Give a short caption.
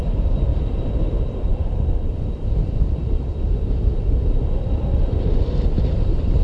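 Airflow in flight buffeting the microphone of an action camera on a selfie stick during a tandem paraglider flight: a steady low rumble of wind noise.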